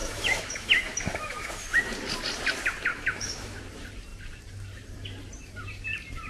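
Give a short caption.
Songbirds singing.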